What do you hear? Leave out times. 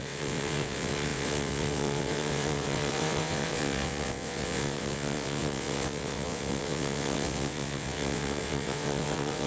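Motorcycle engine running under way, with wind rushing over the microphone.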